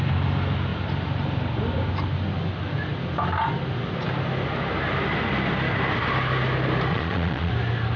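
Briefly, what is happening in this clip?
A few short metallic clinks of scooter CVT parts and tools being handled, over a steady low hum.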